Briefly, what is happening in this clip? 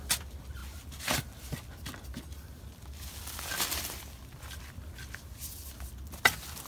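Shovel digging and mixing clay soil and gravel in a planting hole: irregular sharp clicks of the blade striking stones, between a few longer scraping strokes.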